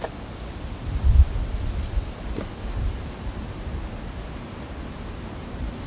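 Split firewood logs being handled at a woodpile: a few light wooden knocks and rustling over a steady outdoor hiss, with a dull low thud about a second in.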